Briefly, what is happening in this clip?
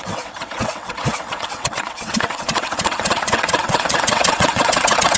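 Homemade electric cardboard model diesel engine running with a rapid mechanical knocking. The knocks start slow and faint.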